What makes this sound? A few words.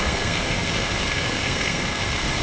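ambience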